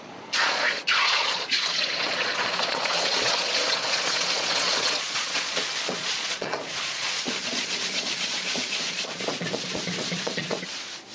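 Beaten egg hits hot oil in a wok with a loud sizzle about half a second in. The sizzling carries on as egg fried rice is stir-fried, with a metal ladle scraping and knocking against the wok in the second half.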